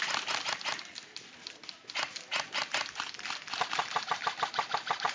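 Airsoft rifle firing three rapid bursts of evenly spaced shots, each a sharp click, with the last burst the longest.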